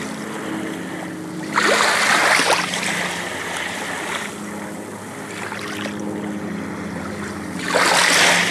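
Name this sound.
waves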